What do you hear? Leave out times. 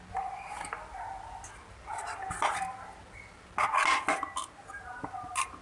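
Handling noise of a plastic speaker box, its cables and a circuit board being picked up, moved and set down on a workbench.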